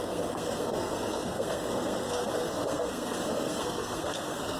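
Steady rain falling, with scattered drops ticking sharply here and there.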